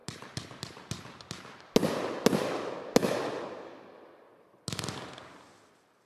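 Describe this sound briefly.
A 500-gram, 21-shot 'Red Light District' firework cake firing in sequence.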